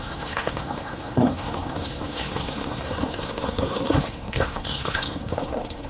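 Kitchen tap running into a bowl of salted fish bones in a stainless steel sink, with a hand swishing and rubbing the pieces in the water, rinsing the salt out. A few light knocks.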